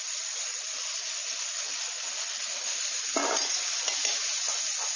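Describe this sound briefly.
Mixed vegetables (potato, brinjal, raw banana, beans and drumsticks) sizzling in hot oil in a metal kadai, with a steel spatula stirring and scooping through them. A steady frying hiss.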